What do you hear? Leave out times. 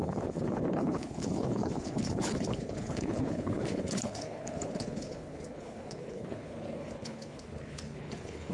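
Wind rushing over the microphone of a bicycle-towed dog trailer rolling along a street, with light clicks and rattles from the trailer.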